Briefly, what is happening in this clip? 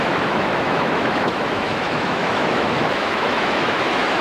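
Whitewater river rapids rushing steadily: a dense, even hiss of turbulent water.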